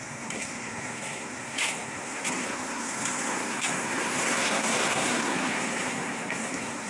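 Outdoor street noise on a handheld phone's microphone: a rushing hiss that swells to a peak about four and a half seconds in and then fades, with scattered clicks.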